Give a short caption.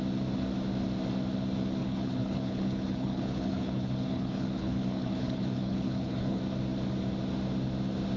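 Cessna 177 Cardinal's four-cylinder piston engine and propeller, heard from inside the cockpit as a loud, steady drone in flight.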